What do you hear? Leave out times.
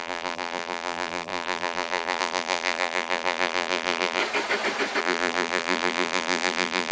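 Steam locomotive working hard.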